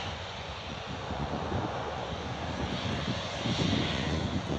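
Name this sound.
aircraft engine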